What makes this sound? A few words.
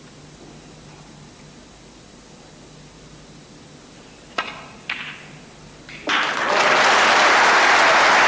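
applause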